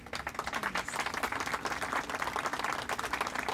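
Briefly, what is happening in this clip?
Shopping cart pushed across a hard, glossy store floor.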